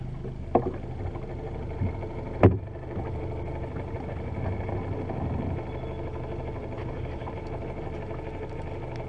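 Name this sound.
boat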